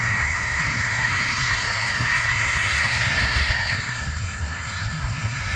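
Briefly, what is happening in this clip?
Cessna CitationJet CJ2 business jet's twin Williams FJ44 turbofans running, a high whine over jet noise.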